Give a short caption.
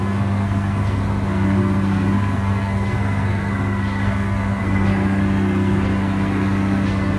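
Heavy diesel engines of an excavator and a semi truck idling: a steady, deep, even hum with no revving.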